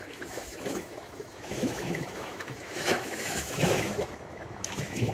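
Sea water lapping and sloshing against the shore in irregular surges, with some wind on the microphone.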